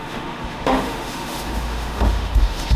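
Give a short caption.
Scattered knocks and light clatter from handling bagel dough and a sheet pan on a stainless steel work table, about six sharper knocks in all. A steady hum of kitchen equipment runs underneath.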